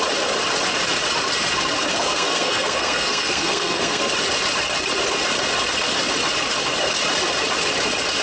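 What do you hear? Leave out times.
Vélorail (pedal rail cart) rolling along a railway track: a steady rumble of steel wheels on the rails.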